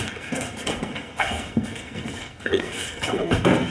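Boxing sparring: feet shuffling and stepping on a foam gym mat, with a few sudden dull knocks of gloved punches landing, the loudest near the end.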